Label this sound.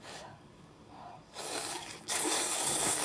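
noodle slurping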